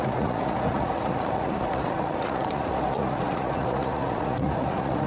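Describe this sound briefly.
Game-drive vehicle's engine running with a steady hum as it drives slowly off-road through grass and bush, with scattered knocks and clatters throughout.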